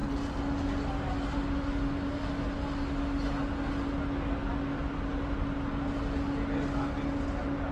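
Ferry's machinery running steadily on the vehicle deck: a constant low hum with an even rumbling noise around it, unchanging throughout.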